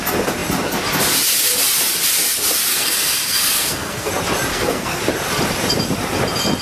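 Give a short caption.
Steam locomotive No. 90, a Baldwin 2-10-0, running along the line with a steady rumble and the wheels clacking over the rail joints.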